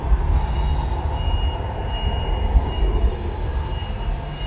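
Manchester Metrolink Bombardier M5000 tram pulling away from the platform, a steady low rumble of its running gear on the rails, with a faint high whine that comes and goes.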